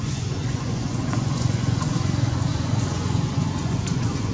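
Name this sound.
vehicle engine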